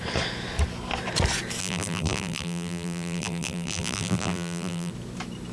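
Scattered light clicks and knocks from handling glass jars of soil on a wooden table, coming in small clusters over a steady low hum.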